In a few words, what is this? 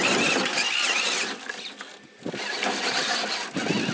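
RC truck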